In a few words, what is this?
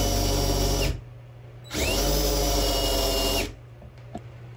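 power drill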